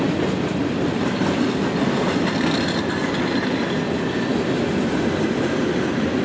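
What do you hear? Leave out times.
Freight train's cars rolling past close by, a steady, loud rumble of steel wheels on the rails. The passing cars are tank cars and flatcars loaded with lumber.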